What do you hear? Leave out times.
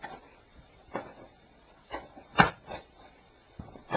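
Portable cassette recorder being stomped flat under motocross boots: irregular sharp cracks and knocks of its plastic casing breaking.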